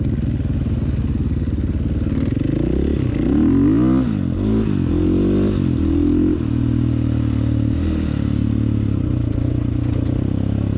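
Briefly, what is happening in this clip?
Enduro dirt bike engine heard from on board the moving bike, running steadily with the revs rising and falling repeatedly as the throttle is worked on a rough dirt track, strongest in two stretches of revving.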